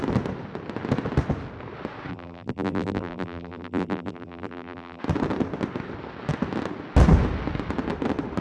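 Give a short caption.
Professional fireworks display.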